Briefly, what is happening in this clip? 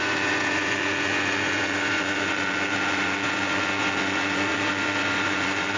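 Grain grinder running steadily under load: a loud, even mechanical drone with several steady whining tones over a rushing hiss.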